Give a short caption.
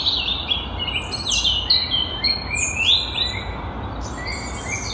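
Several birds singing and chirping almost without pause.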